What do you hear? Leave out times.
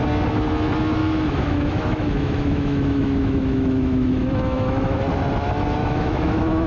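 Kawasaki ZX-10R's inline-four engine at track speed, its pitch climbing under throttle and dropping in steps several times as it changes gear and slows for corners, over heavy wind rush on the onboard microphone.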